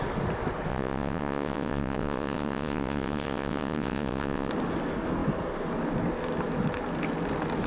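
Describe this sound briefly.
E-mountain bike ridden at speed: steady wind on the action camera's microphone mixed with tyre rumble and drivetrain noise.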